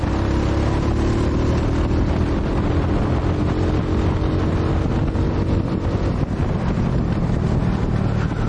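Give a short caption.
Go-kart engine running hard, its pitch climbing and falling again and again as the kart speeds up and slows.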